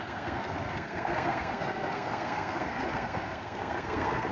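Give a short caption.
Rushing water of a swollen river, a steady wash of noise that swells a little now and then, with the light splashing of a diver moving through the current.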